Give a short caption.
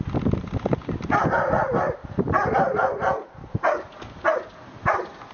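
German Shepherd barking at the hide in a protection-sport hold and bark, guarding the helper inside.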